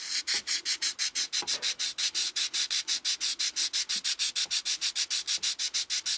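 180-grit sandpaper on a flat backing block rasping against a plastic model car grille, rubbed rapidly back and forth at about seven strokes a second. The bottom edge of the grille is being sanded down so it fits a shroud opening.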